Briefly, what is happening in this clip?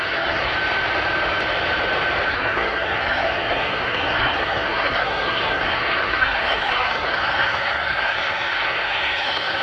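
Antonov An-124's four turbofan engines running as the freighter moves on the runway.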